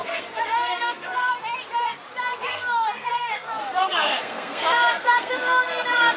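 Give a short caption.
Many voices talking and calling out over one another.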